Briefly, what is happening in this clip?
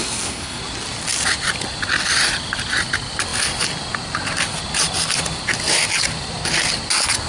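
Spade and hand trowel blades scraping and cutting into soil in short, irregular strokes, digging out an aluminium ant-hill cast.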